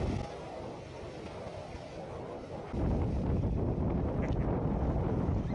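A group of people plunging into a large round water tank, a burst of splashing right at the start and then continuing splashing in the water. Heavy wind buffeting on the microphone, much louder from about halfway through.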